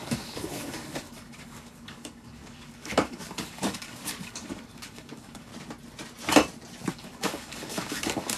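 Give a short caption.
Small dogs' paws and claws pattering and tapping irregularly on a fabric mat and a plastic pee tray as they move about.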